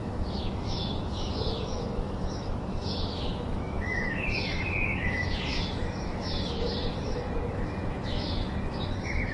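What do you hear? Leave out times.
Birdsong.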